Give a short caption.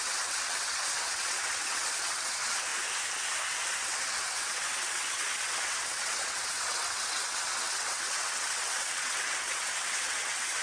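Small waterfall pouring into the reservoir: a steady, even rushing of falling water.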